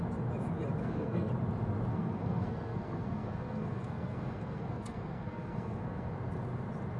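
Steady low rumble of road and engine noise heard inside a moving car's cabin. It cuts off suddenly near the end.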